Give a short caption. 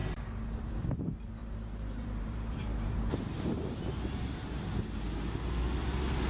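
Single-deck diesel buses running, first a steady idling engine drone.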